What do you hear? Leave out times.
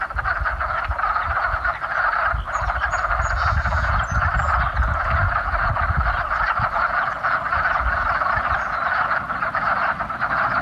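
Breeding chorus of many frogs calling at once in spring, a dense, unbroken din of overlapping calls. A low rumble comes and goes underneath.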